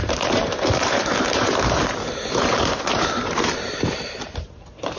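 Plastic packing material crinkling and rustling as a shipping box is unpacked, with scattered sharp crackles; it dies down near the end.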